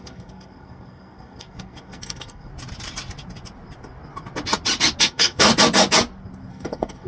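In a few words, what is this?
ratcheting clicks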